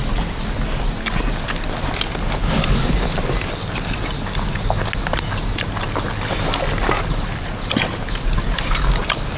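Close-up eating sounds: people chewing and smacking their lips as they eat with their hands, heard as irregular sharp clicks and smacks, a few louder ones around the middle and just before the end, over a faint steady hiss.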